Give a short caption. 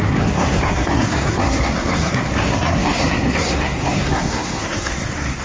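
Heritage steam-hauled passenger train rolling past with a steady rumble, its steel wheels clicking over the rail joints. Steam is hissing from the K-class steam locomotives as they pass.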